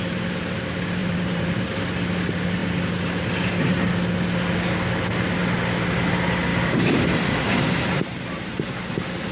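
Chain ferry under way, hauling itself along its guide chains: a steady mechanical hum with clatter. About six and a half seconds in comes a louder burst of clanking that cuts off suddenly, followed by a couple of sharp clicks.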